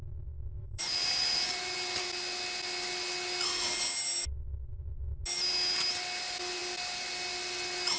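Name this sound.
table saw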